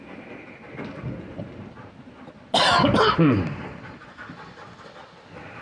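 A man coughing close to the microphone: two loud, harsh coughs about half a second apart, about two and a half seconds in.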